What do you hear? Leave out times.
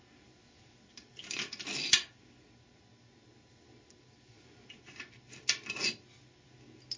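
Steel pump-to-case bolts being lifted out of a transmission pump one at a time and dropped into a palm, clinking against the other bolts.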